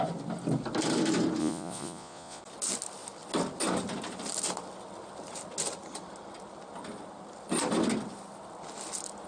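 Metal clunks and clicks, with a short sliding scrape near the start, as a fat-tyre e-bike and a steel rack frame are handled in a pickup truck bed.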